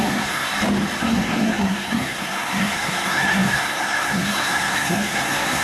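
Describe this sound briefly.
LMS Stanier Black Five steam locomotive no. 44806 pulling slowly away from a standstill.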